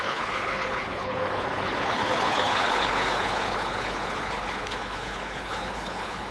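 Road traffic: a motor vehicle passes close by, swelling about one and a half to two and a half seconds in, over a steady low engine rumble.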